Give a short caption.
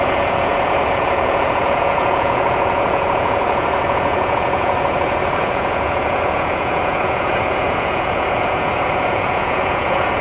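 Intercity coach's diesel engine idling, a steady hum with a steady whine over it.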